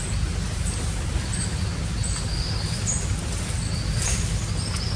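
Outdoor forest ambience: a steady low rumble with short, high-pitched chirps repeating every half second to a second, and a faint click about four seconds in.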